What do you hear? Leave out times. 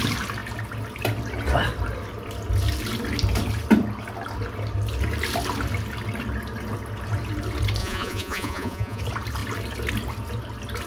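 Water running from a tap into a bathroom sink.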